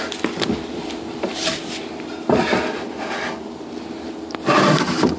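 Handling noises from a heavy archaic bronze vessel being moved and tipped on a sheet of paper over a wooden table: a few short scrapes and rubs with light knocks, the longest and loudest scrape near the end.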